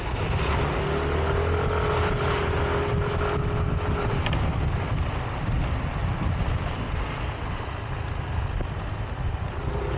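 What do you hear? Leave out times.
Motor scooter riding along a street, heard from the rider's seat.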